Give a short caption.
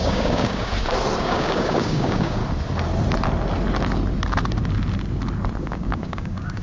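Wind rushing over the microphone and tyre noise from a Honda Ridgeline driving over snow-covered lake ice.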